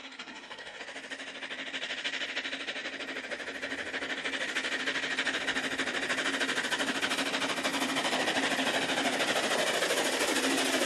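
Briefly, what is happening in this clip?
Narrow-gauge Fairlie steam locomotive Taliesin working a train.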